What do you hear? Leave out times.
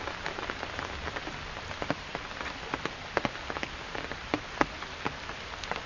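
Steady rain falling on wet paving.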